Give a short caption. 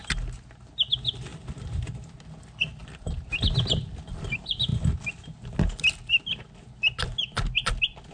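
Three-week-old chicks peeping in short, high trills, with sharp clicks of beaks pecking at a ceramic dish as they eat and drink, and a few dull thumps.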